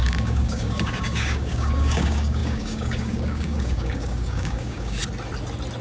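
A steady low rumble with a few light clicks and knocks, as pyrite crystals are handled and picked up from a hard surface.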